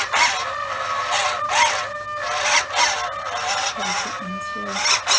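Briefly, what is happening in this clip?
Elevator servo of a rotary drive system whining as it drives the elevator back and forth, its pitch rising and falling with each stroke.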